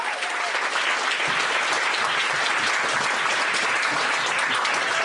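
Audience applauding steadily, the close of a stand-up set.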